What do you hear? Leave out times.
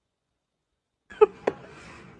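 A dog vocalizing in drawn-out, whining, howl-like calls.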